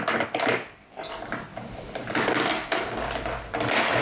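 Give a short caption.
Plastic baby toy rings and rattle clattering, with quick irregular clicks and knocks as they are shaken and bumped on a plastic high-chair tray.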